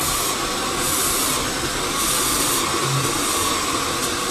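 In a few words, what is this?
hair dryer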